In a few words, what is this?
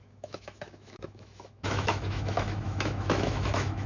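packing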